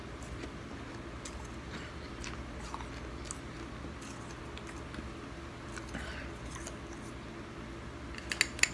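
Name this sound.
chewing ice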